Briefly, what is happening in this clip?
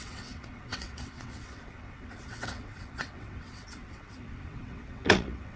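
Light clicks and taps of small plastic toy pieces and packaging being handled.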